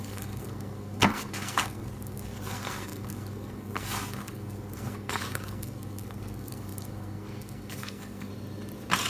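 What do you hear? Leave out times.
Hands folding and shaping a sticky 100%-hydration pizza dough ball on a steel tray for reinforcement folds: faint, scattered squishy handling noises with occasional sharper clicks and scrapes against the metal. A steady low hum runs underneath.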